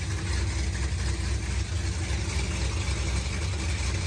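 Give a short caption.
427 LSX V8 in a ZL1 Camaro idling steadily, freshly started and warming up. The engine holds an even pitch with no revs.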